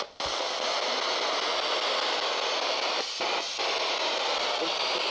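Handheld spirit box radio sweeping through stations, giving a steady hiss of static that drops out briefly a few times as it hops from channel to channel.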